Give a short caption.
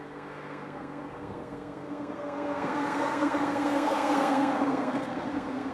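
Darley STH-10 outdoor warning siren sounding its steady alert tone, several pitches held level.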